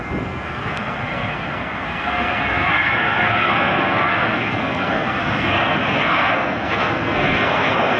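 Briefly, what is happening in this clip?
Boeing 737-800's two CFM56-7B turbofan engines running at low taxi thrust with a steady high whine.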